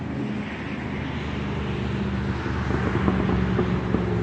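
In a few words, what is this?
vehicle engine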